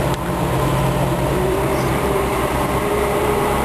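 A hydraulic excavator's diesel engine running steadily at close range with a low throb, and a higher whine joins about two seconds in.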